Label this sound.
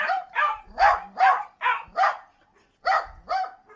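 dog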